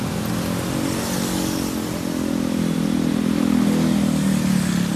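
Street traffic dominated by a motorcycle engine running close by, its pitch rising slightly toward the middle and easing off near the end.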